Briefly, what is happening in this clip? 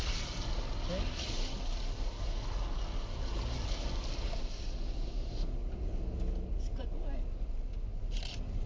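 Steady low rumble of a car driving, heard from inside the cabin.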